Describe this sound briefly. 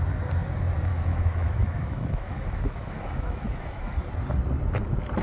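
A low steady rumble.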